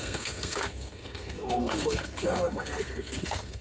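A freshly landed trout flopping on bare ice, a few sharp slaps in the first second, with low, quiet voice sounds about halfway through.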